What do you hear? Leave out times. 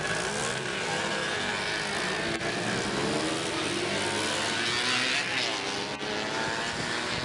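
A pack of small motorcycles, mopeds and scooters revving and pulling away together: many engines at once, their pitches rising and falling over one another.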